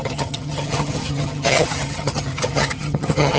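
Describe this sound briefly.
Steady low rumble of a car's engine and road noise heard from inside the cabin, with scattered short clicks and knocks over it.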